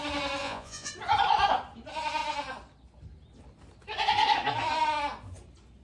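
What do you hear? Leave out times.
Many goat kids bleating over and over, short and long calls overlapping, some with a wavering pitch.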